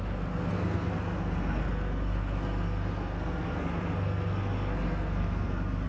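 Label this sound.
boat engine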